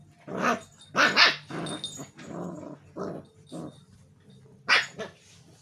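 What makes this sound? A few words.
dog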